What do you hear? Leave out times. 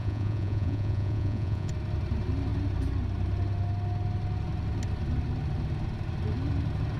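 Running sound of an Isuzu Erga diesel city bus heard from on board: a steady low engine and road rumble as it drives.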